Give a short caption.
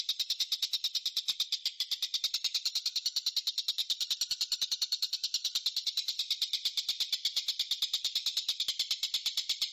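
Tengkek (kingfisher) calling in a harsh, rapid, tightly packed chatter of high-pitched notes, repeated without a break: the 'tembakan kasar rapet' call.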